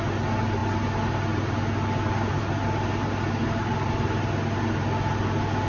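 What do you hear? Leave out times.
Schindler 3000 AP traction elevator car travelling down, heard from inside the car: a steady hum and rushing noise with a faint, constant high tone.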